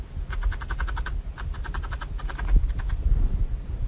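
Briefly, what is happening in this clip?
Felting needle jabbing rapidly into wool over a foam mat.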